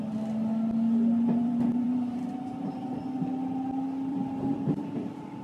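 Electric train accelerating from a stop: the traction motors whine in steady tones that rise slowly in pitch as speed builds, with a few clicks from the wheels passing over rail joints and points.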